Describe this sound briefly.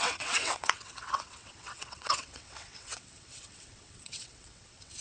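Hands handling a silicone pop-it pouch and small blue cut-out shapes.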